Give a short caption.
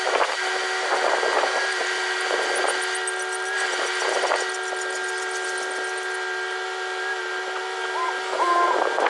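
Metal clanks and rattles of a hydraulic floor jack being set under a car and pumped to lift the front end, coming in irregular bouts over a steady hum.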